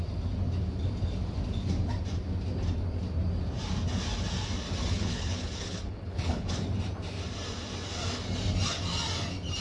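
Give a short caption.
Siemens ULF low-floor tram running, heard from inside the passenger saloon: a steady low rumble of wheels on rail under a thin, steady high whine.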